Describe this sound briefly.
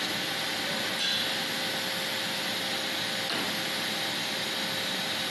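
Steady running noise of sorghum-processing machinery in a factory hall, with a constant hum.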